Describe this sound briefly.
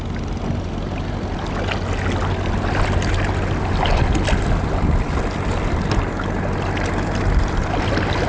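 A small boat's motor running steadily on the river.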